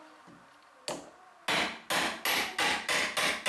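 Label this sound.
chisel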